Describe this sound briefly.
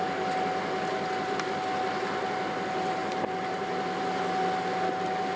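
Waterjet-propelled patrol boat manoeuvring alongside a quay: a steady rush of churning jet wash and engine noise, with a steady high whine held over it.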